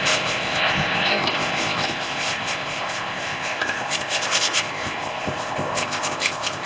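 Long-handled paintbrush working oil paint onto a textured painting board in repeated scrubbing strokes, faint and steady.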